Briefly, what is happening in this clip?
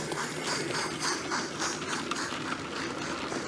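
Model train of a Bavarian class B VI steam locomotive with coaches running along the track, with a steady whirr and rapid clicking of wheels on the rails.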